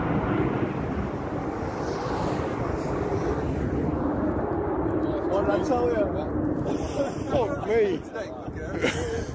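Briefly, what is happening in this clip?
Low-flying military jet passing through the valley.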